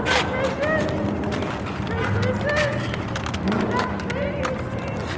Shaler Ave, Glendale, NY, USA - Roller Derby Training Exercises
A roller derby team performs a set of exercises that consist of sudden skating stops.
United States, 27 March 2022, ~13:00